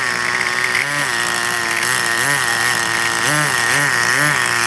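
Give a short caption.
Small two-stroke nitro glow engine of a 1/10-scale RC crawler truck, running and revving up and down over and over as the truck is driven, with a steady high whine alongside.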